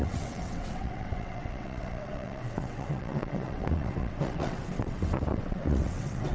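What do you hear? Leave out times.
Taipei Metro train running at speed, heard from inside the car: a steady rumble with scattered clicks and knocks from the wheels on the track.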